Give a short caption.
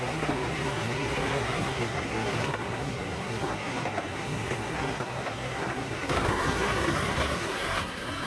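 Tatra V8 diesel engine of a SKOT 8x8 armoured vehicle running under load, heard from inside the cab, its note shifting up and down as it drives over rough ground.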